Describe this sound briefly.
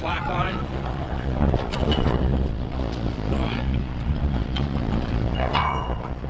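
Steady low drone of a stern trawler's engine and deck machinery, with wind buffeting the microphone. Short wavering calls or voices come and go over it.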